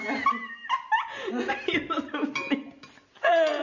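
Women laughing and talking, with a loud burst of laughter near the end.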